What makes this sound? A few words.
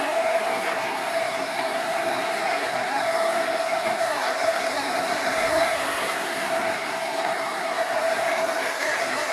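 hair dryer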